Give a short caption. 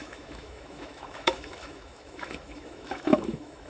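Water poured and trickling from bowls into a plastic bucket, with small splashes and knocks.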